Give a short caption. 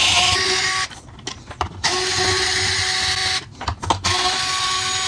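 Steady mechanical whir with hiss and a few held tones, in four stretches broken by short dips.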